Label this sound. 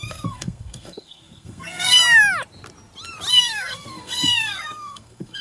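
kitten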